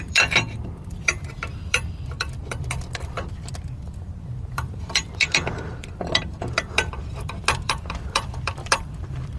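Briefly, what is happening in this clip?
Irregular sharp metal clicks and ticks of hand-handled air-line fittings on a semi truck's air brake chamber as the lines are connected.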